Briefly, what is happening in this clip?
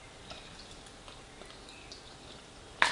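Metal spoon scraping and scooping in an aluminium foil food tray.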